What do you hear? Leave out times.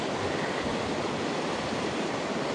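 River water rushing steadily over a shallow riverbed.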